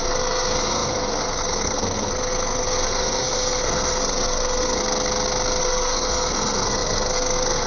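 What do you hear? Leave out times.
A vehicle engine idling steadily, heard from inside a stationary car, with a constant whine over it.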